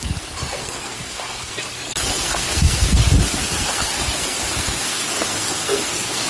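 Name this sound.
rain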